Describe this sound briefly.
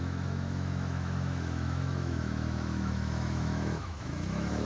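Can-Am Outlander XMR 650 ATV's V-twin engine working under load through deep swamp water, its revs dipping and climbing again several times as the rider works the throttle, with water churning around the machine.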